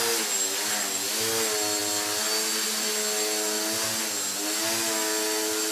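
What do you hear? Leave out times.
Turnigy 2204-14T brushless outrunner motor and propeller of a small foam 3D RC plane whining as it hangs in a prop hover. The pitch rises and falls constantly as the throttle is worked to hold the hover.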